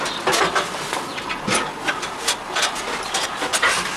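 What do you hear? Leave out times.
Power drill-driver running in bursts, driving the screws that fix an air-conditioner outdoor-unit wall bracket into plugged holes, its whine wavering in pitch as it loads.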